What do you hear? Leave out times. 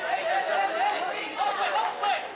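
Overlapping voices of players and spectators calling out around a football pitch.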